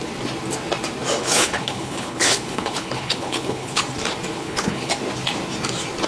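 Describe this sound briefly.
Close-up eating sounds of a man chewing chicken drumstick meat off the bone: wet chewing and lip smacks, with many irregular sharp clicks of mouth and teeth.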